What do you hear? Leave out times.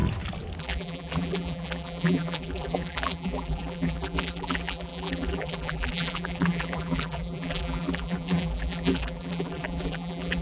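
Water splashing and churning around a pedal-driven waterbike as it moves through the water.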